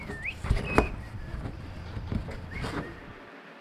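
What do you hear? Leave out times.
Rigid foam being shaved by hand into shims.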